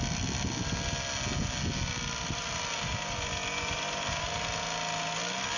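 Small 12-volt DC electric motor, powered from a solar panel, running with a brake load on it. It gives a steady whine that wavers slightly in pitch, over an irregular low rumble.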